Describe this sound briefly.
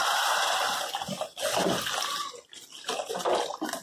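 Boiling water poured from an electric kettle into a pot of freshly fried rice, a steady splashing pour, while a wooden spoon stirs the rice with a few knocks against the pot. This is the stage where the cooking water goes onto the sealed grains.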